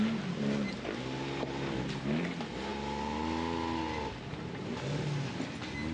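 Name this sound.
vehicle engine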